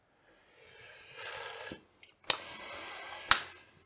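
Two sharp clicks about a second apart, the first about halfway in, preceded by a soft rush of noise that swells and then stops.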